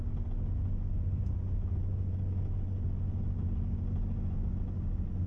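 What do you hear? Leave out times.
MAN 18.350 bus's six-cylinder diesel engine running under way, heard from inside the passenger cabin over road and tyre noise.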